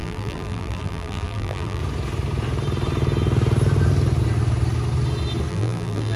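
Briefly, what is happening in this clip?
Road traffic.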